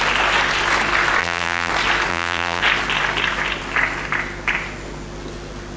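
Audience applauding. The applause thins out in the last couple of seconds, with a few separate claps standing out before it dies away.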